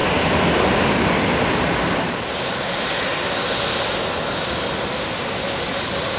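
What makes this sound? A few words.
jet engine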